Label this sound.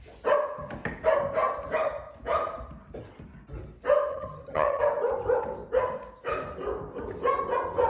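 dog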